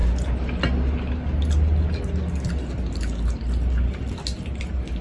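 Close-up eating sounds: wet chewing, lip smacks and small sticky mouth clicks as pieces of pata kare-kare (braised pork hock in peanut sauce) are bitten and fingers licked, with many short clicks scattered throughout over a low steady hum.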